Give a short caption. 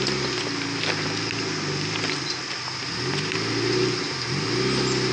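Suzuki Samurai crawling over a rocky trail at low speed, its engine rising and falling in pitch as the throttle is worked, with scattered sharp knocks and cracks from rocks under the tyres.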